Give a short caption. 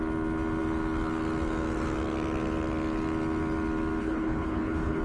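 Motorcycle engine held at steady high revs at speed, its pitch barely changing, with wind noise under it.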